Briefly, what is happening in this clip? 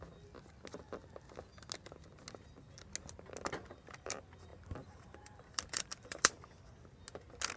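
Rubber bands being stretched and snapped tight around a banana-leaf-wrapped roll held between wooden chopsticks. Scattered faint clicks and snaps come from the bands and chopsticks, with light rustling of the leaves.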